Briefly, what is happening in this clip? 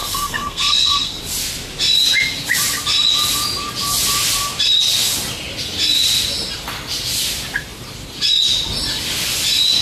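Birds chirping.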